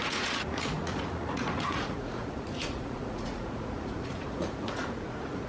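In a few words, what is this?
wrapping paper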